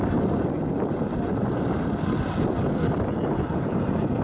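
Steady running noise of a moving passenger train, heard from an open carriage window, with wind buffeting the microphone.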